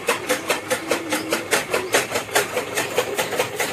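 Cow being milked by hand: milk squirting into a pail in quick, even spurts, several a second, over a steady ringing note.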